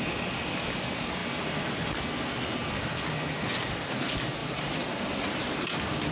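Steady outdoor background noise, an even low rumble and hiss, with a few faint light clicks about one and a half, four and five and a half seconds in.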